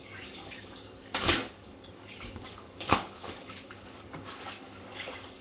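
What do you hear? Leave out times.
Water dripping and splashing as flood water is worked up off a wooden floor by hand and into a mop bucket, with scattered knocks and clunks.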